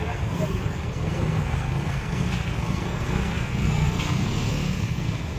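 Small commuter motorcycle engine running at low speed, a steady low rumble with background voices.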